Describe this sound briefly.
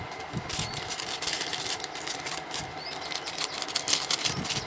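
Hands handling packaging: a clear plastic bag crinkling and rustling and a cardboard box being opened and moved, with scattered clicks and a few soft knocks.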